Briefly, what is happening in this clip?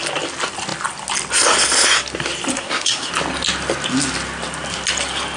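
Close eating sounds.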